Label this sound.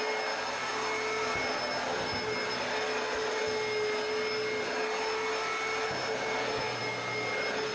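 vacuum cleaner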